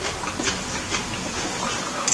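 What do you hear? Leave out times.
Close-up eating sounds: faint crunchy chewing of a celery stick with small irregular clicks.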